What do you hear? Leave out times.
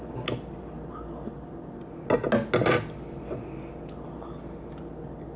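Metal spoon clinking and scraping in a ceramic bowl of cereal and milk, with mouth and chewing sounds; a few faint clicks early.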